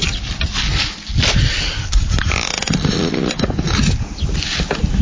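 Handling noise from picking up fishing gear and a wooden forked-stick rod rest from the dry grass: scrapes and a few sharp clicks, with a short rapid ticking about two and a half seconds in, over a low rumble.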